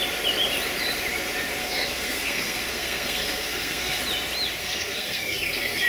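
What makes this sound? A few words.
birds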